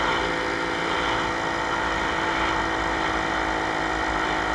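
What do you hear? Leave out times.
A Jawa 20 Pionýr moped's 50 cc single-cylinder two-stroke engine running under way.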